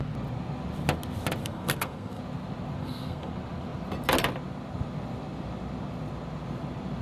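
Scattered clicks and knocks of gear being shifted around in the back of a pickup truck, with one longer, louder rattle about four seconds in, over a steady low hum.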